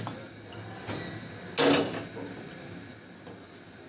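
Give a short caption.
Kitchen things being handled: a few light clicks and knocks.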